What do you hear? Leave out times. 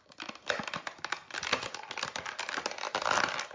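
Clear plastic blister packaging crinkling and crackling as hands pry a toy car out of it.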